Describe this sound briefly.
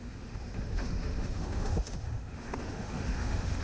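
Wind rushing over the microphone while a downhill mountain bike runs fast down a dirt trail, with tyres rumbling over soil and stones and the bike rattling and knocking over bumps.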